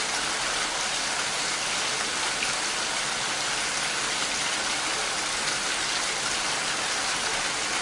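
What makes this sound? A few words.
rain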